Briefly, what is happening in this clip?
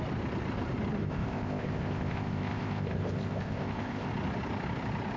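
A heavy engine idling steadily, with an even low hum.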